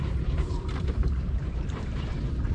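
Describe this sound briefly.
Wind on the microphone over the wash of water along a sailing yacht's hull.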